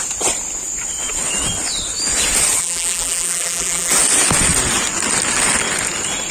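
Footsteps and rustling through dry leaf litter and undergrowth, growing louder from about two and a half seconds in, with one sharp click near the middle. A steady high insect drone runs underneath, and a bird chirps briefly a few times.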